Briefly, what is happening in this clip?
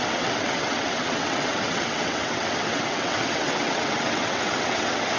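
Waterfall plunging into a rocky pool.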